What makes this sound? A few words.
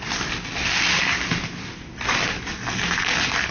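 bubble wrap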